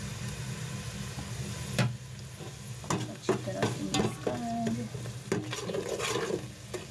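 Ground spices and chilli flakes tipped into hot ghee and fried onions sizzle in a metal pot. A sharp knock comes about one and a half seconds in, then a slotted spoon stirs them, scraping and clinking against the pot while the frying goes on.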